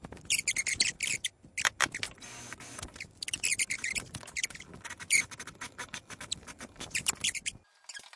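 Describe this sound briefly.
Hand tools working on metal parts.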